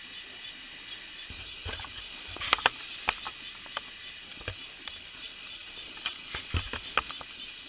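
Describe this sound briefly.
Red-breasted nuthatch calling: short, sharp notes at irregular intervals over a steady hiss.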